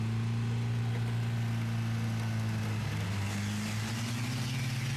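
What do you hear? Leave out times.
Off-road SUV's engine revving hard, its wheels spinning in deep mud, with a steady hiss of spraying mud.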